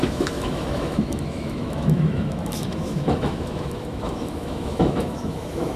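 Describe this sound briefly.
Tokyu 9000-series electric train running on the rails, a steady low rumble broken by sharp wheel clicks over rail joints, as it slows into a station.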